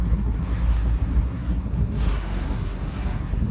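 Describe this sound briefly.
Wind buffeting the microphone as a low rumble over choppy water, with waves lapping and splashing.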